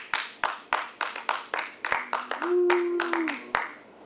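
Sparse hand clapping, about three or four claps a second, from a small audience or a single person. A long drawn-out call from one voice joins in during the second half.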